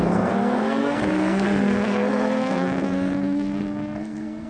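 A Yamaha MT-09 three-cylinder and a Kawasaki Ninja Z1000SX four-cylinder launching side by side off a drag-strip start line at full throttle. Their engine pitch climbs and drops back at each upshift, and the sound fades over the last second as they pull away down the quarter mile.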